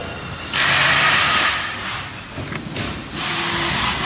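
Electrical wires and plastic connectors rustling and scraping as they are pushed by hand into an electric scooter's stem. The handling noise comes in two loud stretches of about a second each, about a second in and near the end.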